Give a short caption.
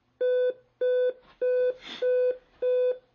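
Alienware M17x R3 laptop giving a POST beep code.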